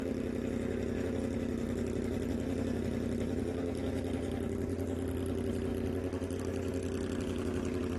day of champions ... silverstone ... pit lane walkabout ... rode lavalier mics clipped to hat to ls 11 ...